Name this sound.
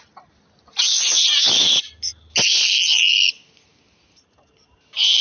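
rat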